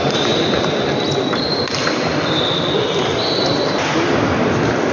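Table tennis ball clicking off bats and table in a rally, over the steady hubbub of a large sports hall with other tables in play, and a few short high squeaks.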